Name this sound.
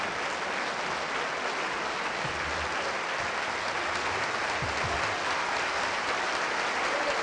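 audience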